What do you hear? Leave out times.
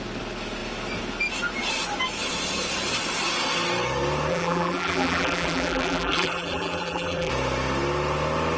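UAZ 452's 2.5-litre four-cylinder petrol engine, running on a newly fitted SU carburettor, heard from inside the cab on a test drive.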